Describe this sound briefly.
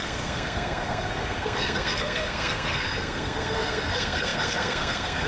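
Distant radio-controlled model boat engines whining, their pitch rising and falling as the boats race around the lake course.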